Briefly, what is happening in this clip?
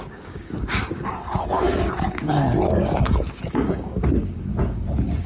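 Two Boerboels play-fighting, mouthing at each other's necks, with short whines and yips over irregular scuffling and knocks.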